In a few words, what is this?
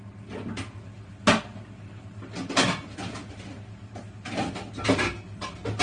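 kitchenware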